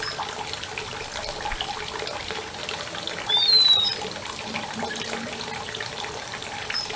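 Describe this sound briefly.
Creek water flowing steadily.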